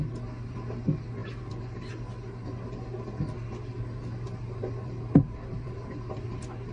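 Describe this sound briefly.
Steady low hum of aquarium equipment, with about a dozen dull knocks at irregular intervals.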